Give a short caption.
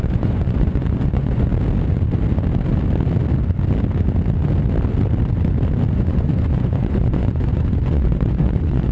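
Honda Varadero V-twin motorcycle ridden at a steady cruising speed: a steady low engine rumble mixed with wind rushing over the bike-mounted microphone.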